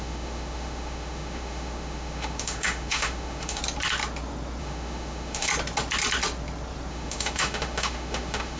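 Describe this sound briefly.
Computer keyboard keys tapped in short clusters of a few keystrokes with pauses between, like hotkeys pressed while working in 3D modelling software. A steady low fan hum runs underneath.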